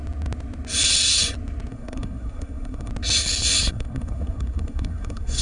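Barn owl nestlings giving rasping, hissing food-begging calls as the female feeds them. There are three calls of about half a second each, roughly two and a half seconds apart.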